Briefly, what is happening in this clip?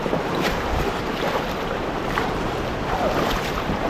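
Steady rushing of running water, with a few faint clicks scattered through it.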